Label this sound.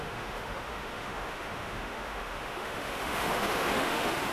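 ocean waves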